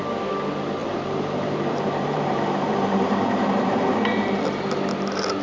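Allison 250 C18 turboshaft's axial compressor rotor being spun round in its opened case: a steady mechanical whir over a low hum, growing a little louder, with a single click about four seconds in.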